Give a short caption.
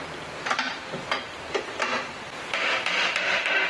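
Hammer blows on a steel rod and on the generator's metal housing as it is knocked apart: sharp metal clanks, some with a brief ringing, mixed with scraping and handling of the loose metal parts.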